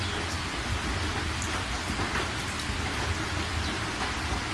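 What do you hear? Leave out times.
Steady rain falling: an even hiss with scattered light ticks and a low rumble underneath.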